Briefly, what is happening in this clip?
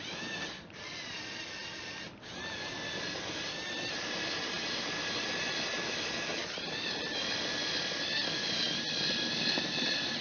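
Small electric motors and plastic gearing of a remote-controlled Lego Technic bulldozer whining in several runs.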